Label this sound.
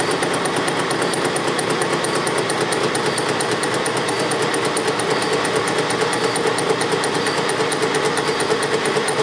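lathe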